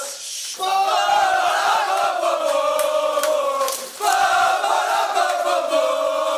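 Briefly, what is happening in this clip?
A group of footballers chanting and singing loudly together in a small room, celebrating a cup win.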